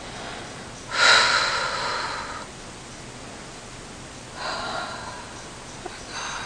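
A person breathing heavily through the nose and mouth: one long, louder breath about a second in, then two quieter breaths later on.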